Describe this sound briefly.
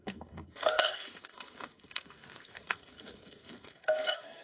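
Dry rodent food (pellets, seeds and grains) poured from a stainless steel scoop and plastic tubs into a plastic tub, rattling with sharp clinks of the metal scoop. It comes as several pours with short breaks between them.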